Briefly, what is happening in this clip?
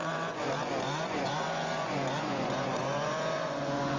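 Gasoline two-stroke ECHO chainsaws running and carving into wood. The engine note rises and falls often as throttle and cutting load change, sometimes wavering as the chain bites.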